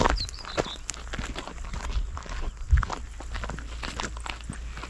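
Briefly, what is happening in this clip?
Walking footsteps crunching on a gravel track, a quick uneven patter of steps over a steady low rumble.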